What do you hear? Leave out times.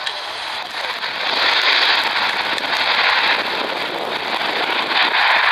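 Boeing 737-800's CFM56-7B jet engines in reverse thrust on the landing rollout, a broad crackling roar.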